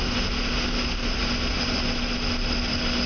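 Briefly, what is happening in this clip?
Ordinary diesel bus heard from the driver's cabin while cruising on a highway: steady engine drone mixed with road noise.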